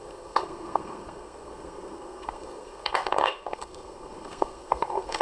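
Plastic case of a Metrokane Rabbit electric wine opener being squeezed together by hand: scattered clicks and creaks, a quick cluster of clicks about two and a half seconds in, and a sharp snap near the end as the snap-fit catches latch.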